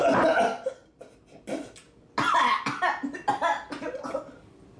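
Two people coughing, gagging and spitting into bowls after swallowing a shot of spicy milkshake laced with wasabi. A loud bout in the first second, a few short coughs, then a second loud bout about halfway through.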